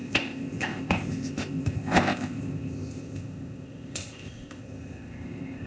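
Scattered light clicks and taps of hands handling the thin twisted wire and small bulbs of a string of decorative lights, about six in all, the loudest a little under two and a half seconds in, over a steady low hum.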